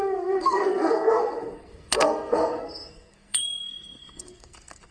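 Pakistani Bully Kutta dog vocalising with whines and yips that bend up and down in pitch, with a sharp knock about two seconds in; the sound drops off in the second half.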